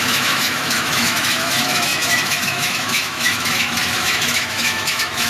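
Many large cowbells on a passing herd of cows, clanging and ringing together in a loud, continuous, irregular jangle.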